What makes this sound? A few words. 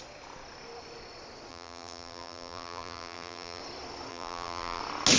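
firecracker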